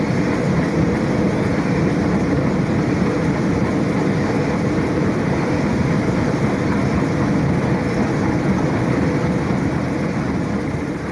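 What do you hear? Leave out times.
Iron feathering paddle wheel with eccentric-driven float linkage, turned by an electric motor.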